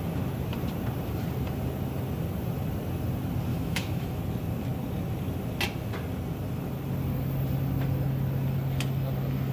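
A KBA Rapida 74 sheetfed offset printing press with four colour units and a coating unit running: a steady mechanical rumble with a low hum that grows louder about six and a half seconds in. A few sharp clicks come through, near the middle and near the end.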